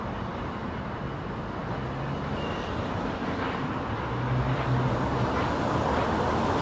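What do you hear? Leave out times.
Steady outdoor rumble as three coupled Class 450 Desiro electric multiple units approach along the main line.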